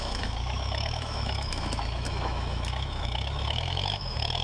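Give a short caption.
Toyota Land Cruiser J40 with a 3.0 turbodiesel engine crawling off-road, the diesel running low and steady under a high whine that rises and falls.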